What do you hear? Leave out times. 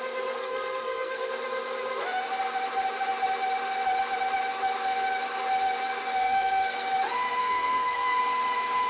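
Stand mixer motor running with its wire whisk beating cream cheese and powdered sugar. The whine steps up in pitch several times as the speed is raised.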